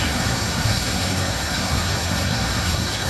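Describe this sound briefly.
Fluidmaster 400H Performax toilet fill valve refilling the tank after a flush: a steady rush and hiss of water flowing in, with the refill tube feeding the overflow pipe to fill the bowl.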